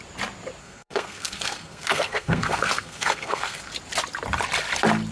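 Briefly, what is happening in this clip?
A hoe chopping and scraping wet mud in a trench.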